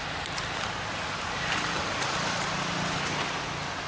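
Steady outdoor background hiss, with a single sharp click about half a second in and a faint low hum in the middle.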